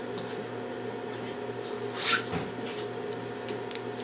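Steady low electrical hum, with a brief soft hiss about halfway through and a sharp click near the end from the steel surgical instruments being handled as clamps go on.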